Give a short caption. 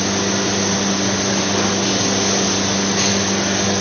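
Steady hum of commercial kitchen refrigeration and ventilation equipment.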